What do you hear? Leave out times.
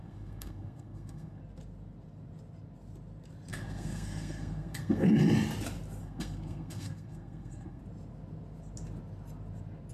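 Small clicks and scrapes of plastic and metal laptop parts being handled as a motherboard is pressed into its case.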